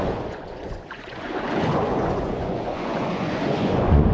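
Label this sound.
ocean waves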